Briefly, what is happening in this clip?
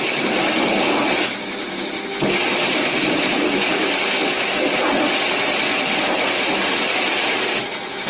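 High-pressure washer jet spraying water onto a car with a steady hiss. The spray stops briefly several times and starts again.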